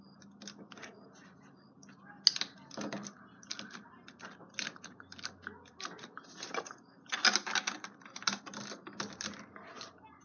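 Plastic LEGO bricks clicking and clattering as hands handle loose bricks and press them onto a baseplate wall. The clicks are irregular, densest around seven and a half seconds in.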